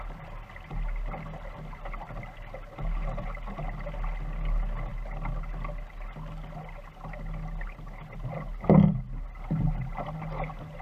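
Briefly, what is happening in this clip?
Water rushing and slapping along the hull of a small wooden sailing dinghy under way in a chop, over a steady low rumble.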